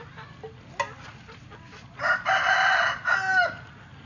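A rooster crowing once, loudly, starting about two seconds in and ending on a falling note. A couple of light clicks come before it.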